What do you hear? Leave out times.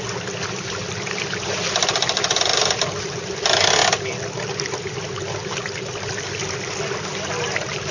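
Ratcheting sheet hardware on a Melges 24 sailboat clicking rapidly as a line is taken in, in three short bursts.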